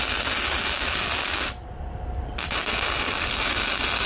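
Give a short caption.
Stick (arc) welding on a thin steel frame.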